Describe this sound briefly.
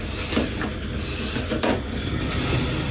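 Hand screwdriver fastening a PC power supply into a metal computer case: scattered light clicks and taps of the tool and sheet metal over a faint low hum.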